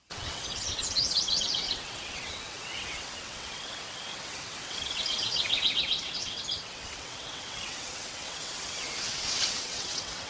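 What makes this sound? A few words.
bird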